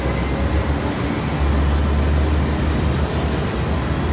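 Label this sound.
road traffic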